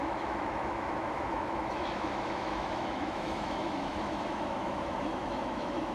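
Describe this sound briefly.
Keihan 800 series train running through a subway tunnel, heard from the cab: a steady loud rumble of wheels on rail and running gear.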